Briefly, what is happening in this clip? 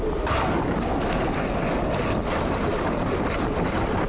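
Wind buffeting an action camera's microphone on a BMX bike's handlebars at speed, over the rumble of the knobby tyres on the track and many small knocks and rattles from the bike.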